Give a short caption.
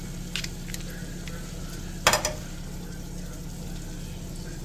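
Metal kitchen tongs clicking a few times as sliced pastrami is laid onto a chaffle on a paper plate.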